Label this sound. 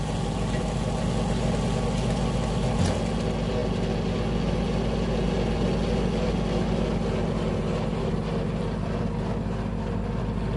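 tractor engine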